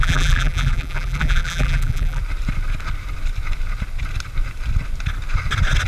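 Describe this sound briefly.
Mountain bike riding fast down a dirt forest trail: tyres rolling over the dirt, the bike rattling and clicking over bumps, and wind buffeting the microphone in an uneven low rumble.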